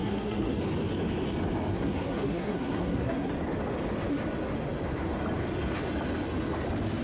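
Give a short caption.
Freight cars of a long mixed freight train rolling past, steel wheels clacking over the rail joints over a steady rumble and rattle.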